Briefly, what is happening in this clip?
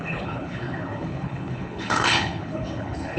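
Steel slotted ladle stirring khichdi in a metal kadai, clinking and scraping against the pan.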